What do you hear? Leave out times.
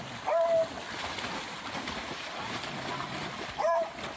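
A Great Pyrenees mix and a golden retriever splashing and wading through shallow river water as they play-wrestle.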